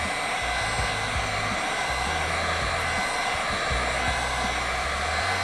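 A steady rushing, air-like hiss over a low hum, unchanging throughout.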